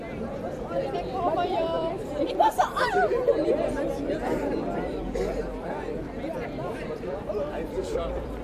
Gent, België - Festive atmosphere
Festive atmosphere along the canal. People drink by the water and are happy to be together.